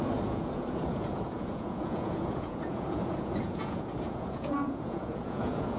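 Steady drone of engine and road noise inside the cabin of a Scania K360iB coach cruising on a highway. About five seconds in comes one short horn toot.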